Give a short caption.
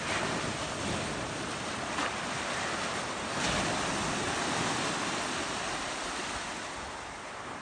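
Sea waves washing over and between granite shore rocks: a steady rush of surf that swells a few times.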